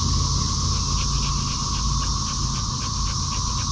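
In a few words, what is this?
dog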